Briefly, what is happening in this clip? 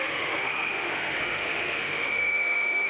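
Voices in a crowded room heard through a steady, loud rushing noise. Thin, high, held tones come and go several times.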